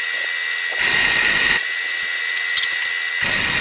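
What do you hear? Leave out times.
Lincoln Electric Handy MIG wire-feed welder tack-welding a corner of steel bed-frame angle iron: five bursts of arc crackle.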